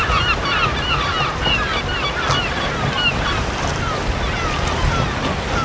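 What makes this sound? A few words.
birds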